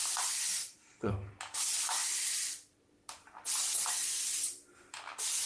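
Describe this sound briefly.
Xiaomi plastic water spray bottle misting a mirror.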